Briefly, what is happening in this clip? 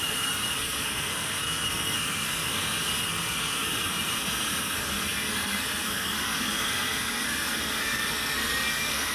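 Jet engine mounted on a vintage fire truck, running with a loud, steady rush and a high whine.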